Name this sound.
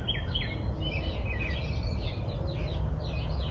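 bird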